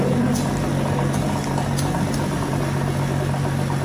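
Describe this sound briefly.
Steady low hum with faint, scattered small clicks, about a dozen irregular ticks.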